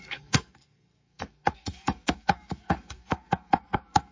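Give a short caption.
Wide cleaver with a hammered blade chopping garlic cloves on a round wooden chopping block: two single knocks.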